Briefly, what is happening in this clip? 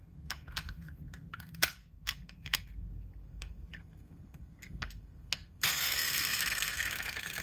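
Diecast metal model cars being handled: irregular clusters of small clicks and taps as their doors are opened and snapped shut and the cars are turned in the hands.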